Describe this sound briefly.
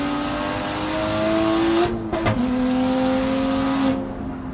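Single-turbo BMW 3-series race car engine pulling hard on track.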